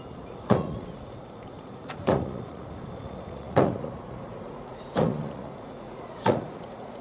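Sharp percussive strikes, five of them evenly spaced about a second and a half apart, each dying away quickly.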